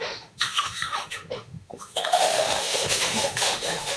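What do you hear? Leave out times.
Mouth biting and crunching a block of coloured ice: runs of sharp, separate crunches alternating with two longer stretches of continuous wet chewing and sucking at the ice.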